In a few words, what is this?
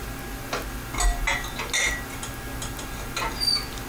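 glass chimney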